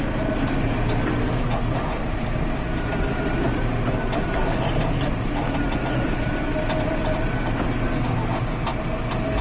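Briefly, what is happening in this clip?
Tractor engine heard from inside the cab, its revs rising and falling as the tractor manoeuvres.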